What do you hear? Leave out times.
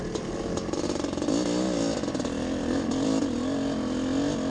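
Dirt bike engine under way on a trail ride, heard from the rider's own bike, its pitch rising and falling again and again as the throttle is opened and closed.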